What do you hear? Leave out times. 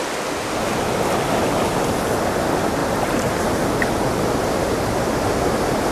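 Spring creek water running and splashing over a shallow riffle, heard close to the surface.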